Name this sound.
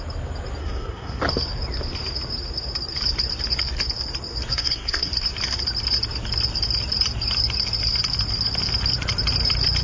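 insects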